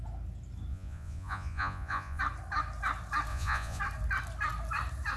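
Domestic turkeys calling: a quick run of short repeated notes, about three a second, starting a second in. A steady low rumble lies underneath.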